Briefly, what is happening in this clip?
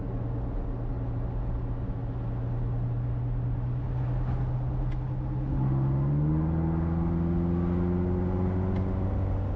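Ferrari California's 4.3-litre V8 running at steady cruising revs over tyre and road noise, its pitch sagging slowly.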